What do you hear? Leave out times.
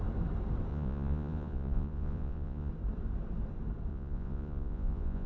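Steady low engine and tyre noise inside the cab of a van driving along a road.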